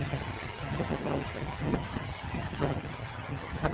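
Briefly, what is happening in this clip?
Canal water gushing out of a large round concrete outlet: a loud, continuous rush of falling water, with irregular low surges as it churns.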